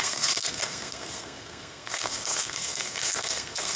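Plastic packet of an emergency poncho crinkling as it is handled, in two spells with a short pause about a second in.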